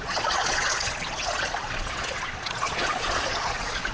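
Shallow water sloshing and trickling at the shoreline, with small splashes in the first second, as a speckled trout is held in it to be revived before release.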